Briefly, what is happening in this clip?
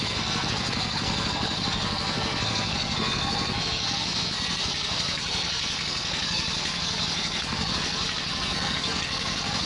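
Engine-driven homemade circular saw bench ripping a mahogany log lengthwise: the motor runs steadily under load while the blade cuts, with a bright, hissing saw noise over the engine hum.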